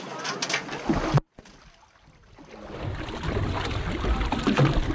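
Wind noise buffeting an action camera's microphone aboard a boat at sea, with the wash of the water around the hull. The sound drops out abruptly about one and a half seconds in, then builds back to a low, strong rumble with a few knocks.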